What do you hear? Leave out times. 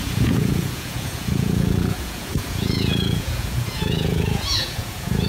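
Mother cat purring.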